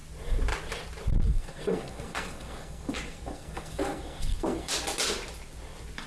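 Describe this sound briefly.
A heavy door banging shut with a deep thud.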